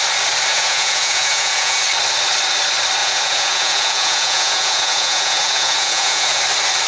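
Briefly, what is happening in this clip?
Horizontal band sawmill running steadily while its blade cuts lengthwise through a log, a continuous high hiss of sawing.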